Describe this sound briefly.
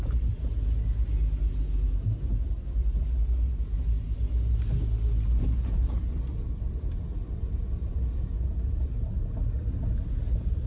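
Suzuki Jimny driving along a gravel forest track, heard from inside the cabin: a steady low rumble of engine and tyres on the loose surface.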